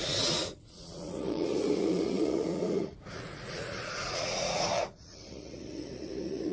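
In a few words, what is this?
snake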